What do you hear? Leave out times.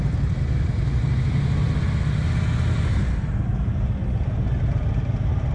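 Continuous low rumble of motorcycle engines running around a crowded rally parking lot, steady throughout.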